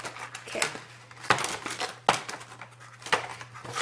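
Clear plastic retail packaging being pried apart by hand: about five sharp plastic clicks and cracks spread through, with crinkling and rustling between them.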